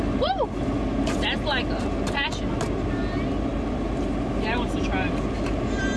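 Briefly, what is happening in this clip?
Steady low rumble of a car running, heard inside the cabin, with people's voices talking over it.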